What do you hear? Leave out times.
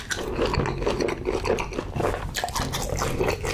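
Close-miked crunchy biting and chewing of a fried, breaded hot dog on a stick, with rapid crisp crackles from the fried coating.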